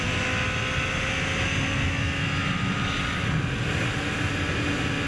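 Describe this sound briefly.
Honda CBR600RR's inline-four engine running at speed, its note rising and falling with the throttle, over heavy wind rush on the helmet-camera microphone.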